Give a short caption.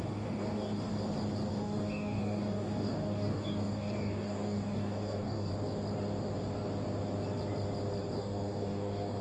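Electric motor and propeller of a homemade RC airplane, an FT Simple Cub build, running steadily in flight with a constant droning hum.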